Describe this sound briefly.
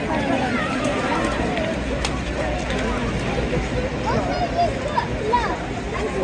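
Crowd of many people talking and calling out at once: a steady babble of overlapping voices, with no single voice standing out.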